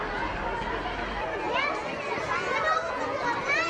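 A crowd of schoolchildren chattering and calling out together, many voices overlapping, with a few high-pitched shouts near the end.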